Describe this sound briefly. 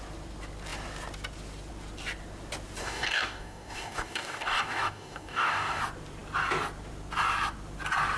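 A boy moving about a small room and handling things.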